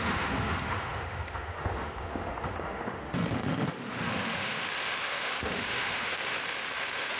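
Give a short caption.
Aerial fireworks display.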